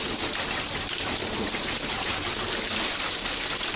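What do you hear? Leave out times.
Water pouring and splashing steadily over a wooden mill water wheel.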